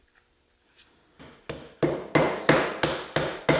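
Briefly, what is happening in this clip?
A mallet tapping quarter-inch wooden dowels into holes drilled through a glued stack of form pieces, so the pieces stay aligned while the glue sets.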